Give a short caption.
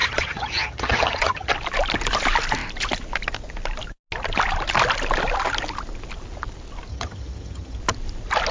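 Eurasian otters splashing and rolling in river water.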